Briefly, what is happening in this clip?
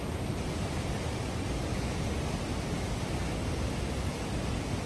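Merced River whitewater, swollen with spring snowmelt, rushing through a narrow granite chute at the top of Nevada Fall: a loud, steady rush of water.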